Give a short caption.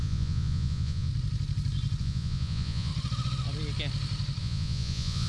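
Motorcycle engine running steadily at low speed on a rough dirt track, heard from the rider's own bike along with wind noise.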